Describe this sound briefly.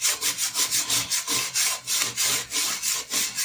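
Hand scrubbing the inside of a greasy metal pot with toothpaste.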